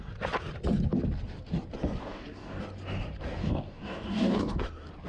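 An obstacle racer's footsteps and heavy breathing, heard close up, with irregular scuffs and knocks of feet and gear.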